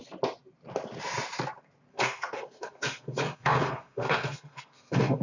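Trading cards and their packaging being handled and set down on a glass counter: irregular taps, rustles and short slides, starting and stopping throughout.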